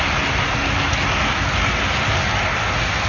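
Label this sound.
model train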